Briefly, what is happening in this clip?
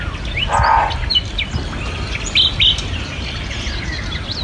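Outdoor ambience with birds calling, broken by scattered short knocks and rustles.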